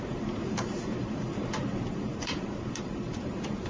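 Light, irregularly spaced metal clicks, about eight of them, the loudest about halfway through, over a steady low hum. They come from a No. 2 Phillips screwdriver working a mounting screw on the CES key-lock bracket of an NRX circuit breaker.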